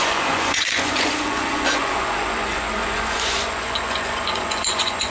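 Metal clinks from a wrench and bolts as the bolts come off the top of a Norwalk juicer's reservoir: one sharp clack about half a second in, then a few lighter ticks.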